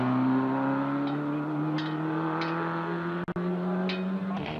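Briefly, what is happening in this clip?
Small hatchback race cars' engines running at high revs under hard acceleration, the note climbing slowly in pitch.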